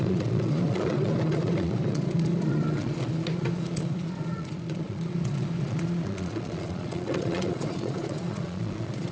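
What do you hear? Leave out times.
Egg-dipped bread slices frying in oil in a nonstick pan, sizzling steadily with many small crackles. Now and then a fork and a spatula tap and scrape against the pan as the slices are prodded and lifted.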